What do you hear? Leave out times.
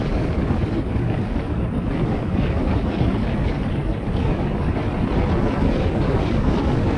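A car driving at road speed: steady road and wind noise, heaviest in the low range, with wind buffeting the microphone.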